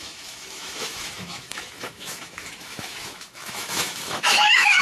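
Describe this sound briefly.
Clear plastic wrapping crinkling and rustling as it is pulled off a rapier's blade and hilt.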